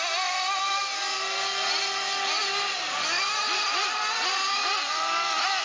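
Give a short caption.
Several radio-controlled model cars' small engines racing at once, each one's pitch rising and falling as it accelerates and lets off, in overlapping high-pitched whines.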